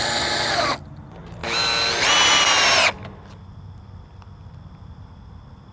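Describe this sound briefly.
Cordless drill driving a wood screw through a treated two-by-four backer rail into a four-by-four post.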